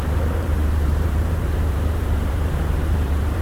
BsM Port seals seagulls - Boulogne-sur-Mer Port seals seagulls
Boulogne sur Mer, port, quiet evening scene with seals barking at the Nausicaa sealife centre across the basin, a few diesel generators running on the fishing boats and the usual noise of the seagulls. Zoom H2.